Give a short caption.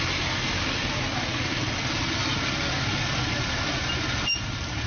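Engines of a line of ATVs running steadily at low speed as they roll past, a continuous low rumble.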